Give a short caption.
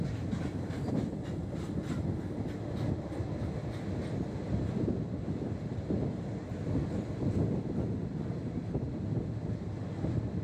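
Indian express train passenger coach running at speed, heard from on board: a steady loud rumble of wheels on track with clickety-clack of the wheels over rail joints.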